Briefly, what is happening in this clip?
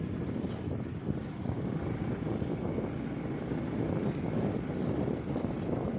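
Small motorcycle engine running while riding on a gravel road, mixed with wind noise on the microphone.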